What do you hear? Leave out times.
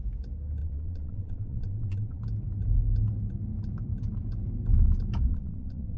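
Car cabin: engine and tyre rumble while driving.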